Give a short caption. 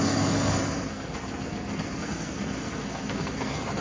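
Sumitomo HA60C asphalt paver's engine running loud and steady as it moves on its crawler tracks, with a rattle that sounds like a train.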